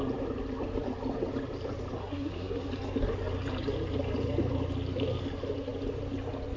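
Water in a drainage ditch flowing and trickling steadily, swollen after heavy rain.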